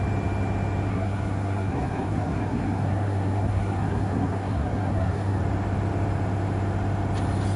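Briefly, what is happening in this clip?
Diesel engine of a Wirtgen W220 cold planer running steadily at constant speed, a deep even drone. A thin high whine comes and goes over it.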